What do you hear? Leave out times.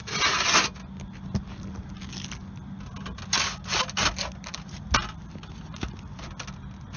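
Sheet-metal vent roof flashing being handled and worked under asphalt shingles: intermittent scrapes, rattles and clicks of metal against the gritty shingles.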